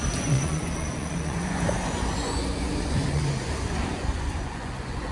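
Inside a BYD Alexander Dennis Enviro200EV battery-electric bus on the move: a steady low rumble of road and tyre noise, with a faint rising electric-motor whine about two seconds in.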